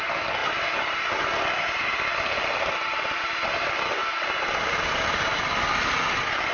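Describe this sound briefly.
Electric hand mixer running steadily, its beaters churning thick cheesecake batter in a glass bowl for the final mix.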